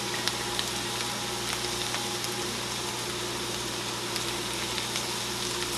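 Sliced potatoes with bacon bits and ramp bulbs frying in a pan: a steady sizzle with scattered small pops.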